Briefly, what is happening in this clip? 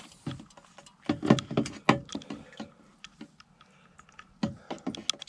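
Handling noises: irregular clicks and knocks of a plastic water jug, shower hose and pump.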